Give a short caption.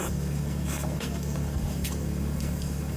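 Handling sounds at a camp table: a few brief rustles and clicks as a can of beer is set down.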